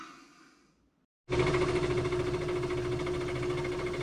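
Small bench metalworking lathe running: a steady motor and gear-train hum with one steady tone, starting suddenly about one and a half seconds in, after a brief light clunk of handling.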